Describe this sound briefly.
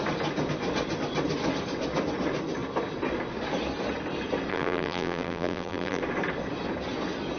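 A 1920-built steam switcher locomotive rolling along the track, heard close to the rails from its front pilot: a steady rumble of running noise with a dense clatter of wheel clicks over the rails.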